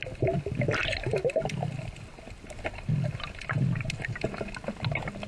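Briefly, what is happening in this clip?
Water sloshing and rushing around a spearfisher's camera as he swims underwater and at the surface.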